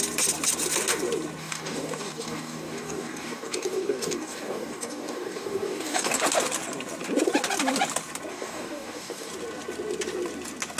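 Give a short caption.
Dutch high flyer pigeons cooing in a loft: continuous overlapping low, warbling coos from several birds. Several short spells of rapid clicking break in.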